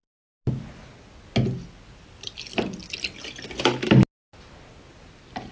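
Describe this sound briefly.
Liquid laundry detergent being poured into a washing machine's plastic detergent drawer, with splashing and a few thumps of plastic bottles and a dosing cap being handled.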